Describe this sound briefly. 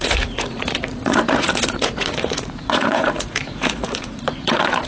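Freshwater clam shells clattering and knocking together as handfuls are picked from a basket and dropped into a plastic basin, in irregular bursts.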